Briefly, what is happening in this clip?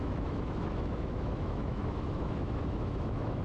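Wind rushing over the microphone of a motorcycle cruising steadily at about 60 km/h, with the engine's drone underneath. A few brief hisses come and go.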